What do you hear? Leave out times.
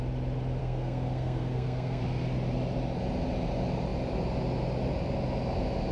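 Piston engine and propeller of a single-engine high-wing light aircraft, heard from inside the cabin as a steady, loud drone while the plane rolls over the grass field.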